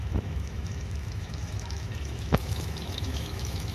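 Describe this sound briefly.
Hot oil sizzling with a light, steady crackle in a frying pan as spice-marinated bitter gourd slices are laid in.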